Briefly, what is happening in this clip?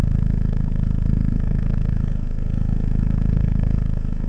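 Car engine idling, a steady low rumble heard inside the cabin.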